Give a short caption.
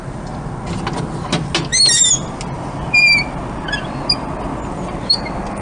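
Outdoor ambience heard through an open window: a steady low background hum, with small birds calling.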